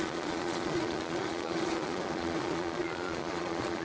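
Cabin noise inside a Boeing 747-8I taxiing on its engines: a steady rush of engine and air noise with one constant droning tone underneath.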